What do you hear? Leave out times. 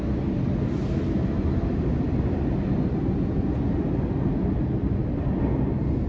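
New York City subway trains running through an underground station: a steady low rumble on the tracks.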